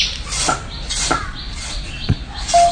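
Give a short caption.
Small bird chirping.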